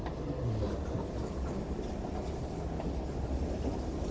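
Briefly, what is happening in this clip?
MTR Light Rail train passing close by on its track.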